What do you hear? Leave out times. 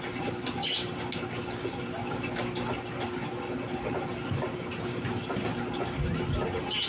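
Mouth sounds of people eating, chewing and smacking, over a steady background hum.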